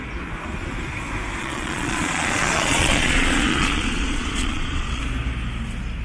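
A car passing on a wet road: the hiss of its tyres on the wet asphalt swells to a peak about two and a half to three and a half seconds in, then fades as it drives away.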